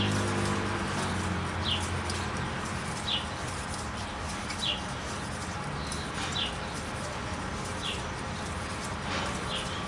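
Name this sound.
knife sharpening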